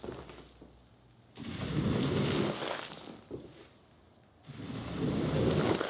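Floor squeegee dragged across a soaked rug, pushing shampoo foam and dirty water off it: wet scraping strokes about every three seconds, two full strokes after the tail of one at the start.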